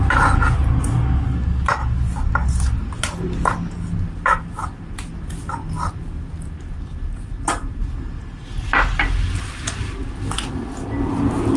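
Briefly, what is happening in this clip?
A metal spoon clinking and scraping against a stainless steel mixing bowl while stirring crumbly dough: irregular sharp clicks and knocks, a few louder than the rest.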